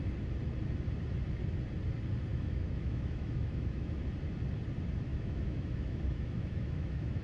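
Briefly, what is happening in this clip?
Cabin noise inside a Boeing 787-8 Dreamliner on approach to land: a steady, loud rumble of airflow and Rolls-Royce Trent 1000 engines, with faint steady tones above it.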